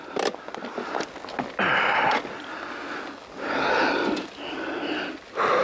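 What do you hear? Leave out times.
Suzuki dirt bike's engine running with an even pulse.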